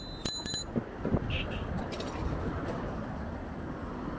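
A bell rings several quick strokes in the first second. After that comes the steady noise of busy road traffic, heard from the roadside while riding.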